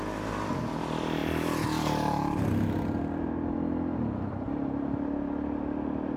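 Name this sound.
motorcycle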